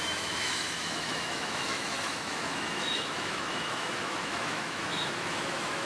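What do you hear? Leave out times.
Loud, steady street and traffic noise.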